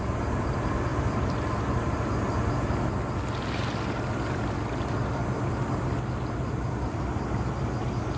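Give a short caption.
Steady low rumble of a Murasame-class destroyer's gas-turbine propulsion carrying across the water as the warship passes.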